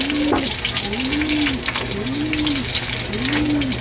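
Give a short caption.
Hotdogs sizzling and crackling in hot oil in an aluminium wok, with metal tongs scraping and clinking against the pan as they are turned.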